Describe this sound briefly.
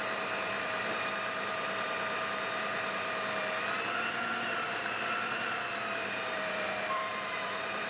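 Bucket truck engine running with the PTO engaged, driving the ETI boom's hydraulic pump, which gives a steady whine while the boom is operated.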